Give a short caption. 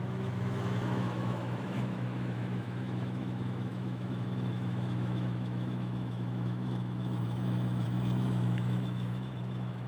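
Maserati Quattroporte's V8 idling steadily, heard close behind at its quad exhaust tips.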